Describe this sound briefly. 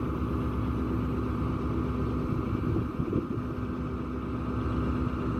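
Class 73 electro-diesel locomotives running on their diesel engines: a steady running note for most of the time.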